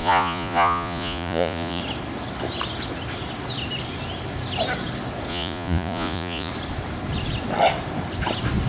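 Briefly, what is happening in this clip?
Two dogs, a blue nose pit bull and a boxer, play-fighting and making short dog sounds.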